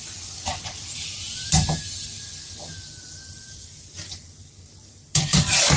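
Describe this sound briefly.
Sambousek deep-frying in hot oil in a wok, a steady sizzle that slowly dies away as the pastries are lifted out. A few sharp taps of a metal slotted skimmer against the pan are heard.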